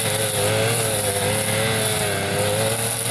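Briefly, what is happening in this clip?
Backpack brush cutter's small petrol engine running at high speed while its sharp metal blade cuts tough grass. The engine note wavers up and down as the blade bites.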